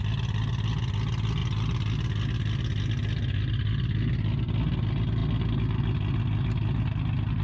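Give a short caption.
Ford Mustang Mach 1's 4.6-litre DOHC V8 through an aftermarket exhaust, heard at the tailpipe while driving. It accelerates hard.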